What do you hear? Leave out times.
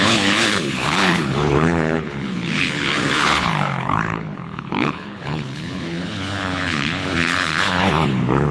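Several motocross race engines revving hard as the bikes ride the dirt track. Their pitch rises and falls with throttle and gear changes, and the engines overlap one another.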